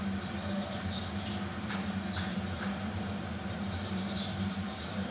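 Slotted spoon scraping around a karahi as fried onion-tomato masala is scooped out of the oil, giving short high squeaks that fall in pitch, over a steady sizzle and a low hum; one sharp knock about two seconds in.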